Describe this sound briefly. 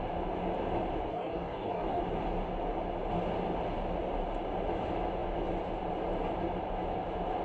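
Passenger train running steadily across a steel truss bridge, heard from inside the carriage: an even, continuous rumble of wheels on rails and the bridge structure.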